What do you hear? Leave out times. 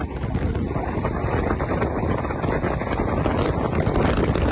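Wind rushing over the phone's microphone from a moving car's open window, over steady road and engine noise.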